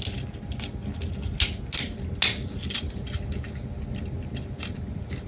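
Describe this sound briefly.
Small plastic clicks and snaps, scattered and irregular, as the joints and panels of a plastic transforming ambulance robot toy are folded and pushed into place by hand.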